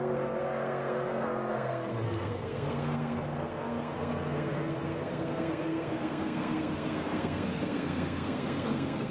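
Historic racing car engines running hard on a circuit. One car's engine note holds high, then drops in pitch about one and a half seconds in. Another car's engine then comes through the corner with a rougher, mixed note.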